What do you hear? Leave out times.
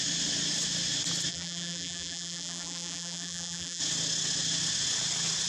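An engine runs steadily with a low hum that drops out briefly a few times, over a steady high hiss.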